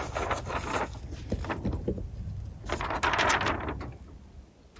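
A sheet of paper rustling as it is handled and held up, with one louder crinkling rustle about three seconds in, then fading to near quiet.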